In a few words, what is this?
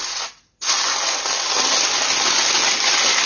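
aluminium foil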